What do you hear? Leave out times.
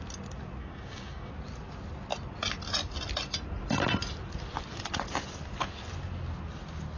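Gloved hands working loose potting mix around a geranium in a plastic pot: scattered short crunches and rustles of soil and light knocks, irregular.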